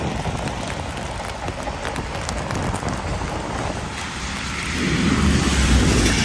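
Sleet falling in a steady hiss, dotted with many small ticks of drops and ice landing. About four and a half seconds in, a gust of wind rumbles on the microphone and the rush of it swells.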